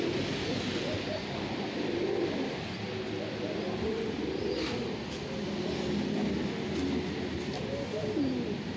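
Several domestic pigeons cooing, low coos overlapping one another.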